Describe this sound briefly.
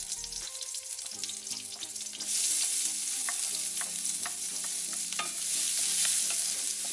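Chopped shallots, garlic, chillies and spices sizzling in hot oil in a stainless-steel wok as they are stir-fried with a wooden spatula, with scattered clicks and scrapes of the spatula against the pan.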